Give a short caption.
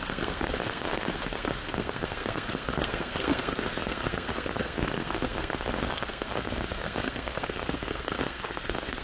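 Steady rain falling, with many close raindrops tapping irregularly over an even hiss.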